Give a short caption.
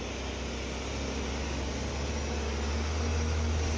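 Four-wheel drive vehicle driving.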